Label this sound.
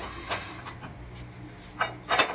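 metal clamps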